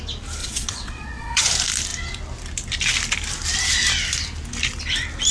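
Birds chirping in short calls, with loud rustling and crackling of leaves and dry stems as gourd vines are brushed past, loudest about one and a half seconds in.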